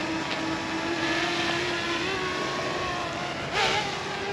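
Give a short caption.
DJI Mini 2 quadcopter's propellers humming as it lifts off from a low hover and climbs away fast, the pitch of the hum wavering and rising a little.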